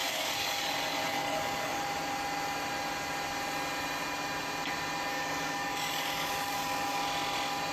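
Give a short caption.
Wood lathe running with a steady motor whine while a tool is worked against the spinning bowl.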